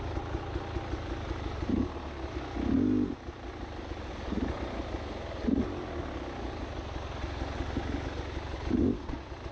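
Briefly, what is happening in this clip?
Beta enduro motorcycle engine running at low speed while climbing over wet rock.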